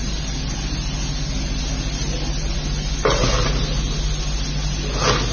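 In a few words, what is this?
room tone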